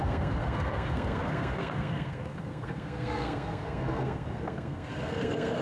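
A few sharp metallic knocks from sheet-metal work on refrigerator panel pieces, over a steady low rumble.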